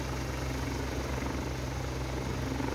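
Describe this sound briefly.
Airbus H175 helicopter idling on the helipad with its engines running and its rotors turning. A steady, unchanging drone with a low hum under it.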